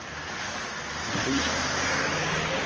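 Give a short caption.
SUVs driving past close by.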